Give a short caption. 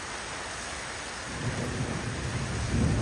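Steady rain hiss.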